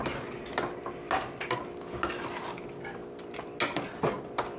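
A metal spoon stirring thick rava kitchadi in a stainless steel pot, scraping and knocking against the pot with irregular clicks, the loudest about one and three and a half seconds in. A faint steady hum runs underneath.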